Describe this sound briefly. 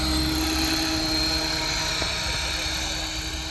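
Electric RC helicopter's motor and rotor whining as it spools up for take-off.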